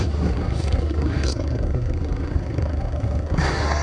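A steady low hum, with a brief loud rustle near the end as a shirt sleeve brushes across the camera microphone.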